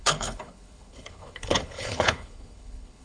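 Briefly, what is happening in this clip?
Strips of lead knocking and clinking against an aluminium melting pot as they are put in.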